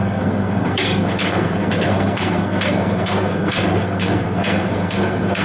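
Jump rope slapping a tile floor with each skip in a steady rhythm, about two strikes a second, starting about half a second in.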